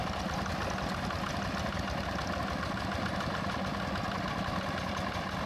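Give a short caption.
Yanmar single-cylinder diesel engine of a Quick G1000 two-wheel hand tractor running steadily under plowing load in a flooded paddy, with a fast, even knocking beat.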